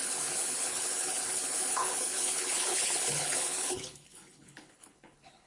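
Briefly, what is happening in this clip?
Bathroom sink tap running steadily, with a few small knocks and clicks over it.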